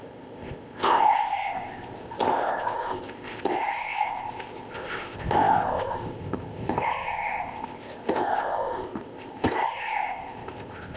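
Tennis rally on a clay court: the ball is struck by the rackets about every second and a half, and each stroke comes with a player's short grunt that falls in pitch.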